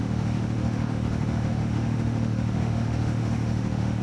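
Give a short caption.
Small boat's engine running steadily on board while cruising, a constant low drone with no change in pitch.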